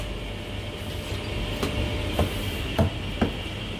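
Heavy cleaver chopping marinated duck on a thick round wooden chopping block: one strike at the start, a lull with a few faint taps, then two sharp chops about half a second apart around three seconds in.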